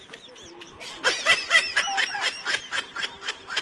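High-pitched giggling laughter, a quick run of short laughs several times a second that starts about a second in.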